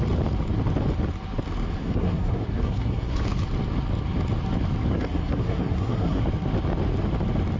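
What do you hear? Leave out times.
Wind rushing over the microphone of a racing bike's action camera at race speed, with road and tyre noise underneath.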